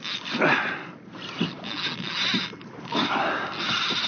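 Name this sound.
fishing reel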